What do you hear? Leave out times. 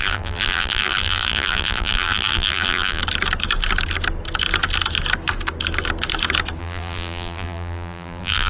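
Typing on a Fnatic Streak gaming mechanical keyboard with Cherry MX Brown tactile switches and thin ABS keycaps: a rapid stream of keystrokes that sound quite hollow.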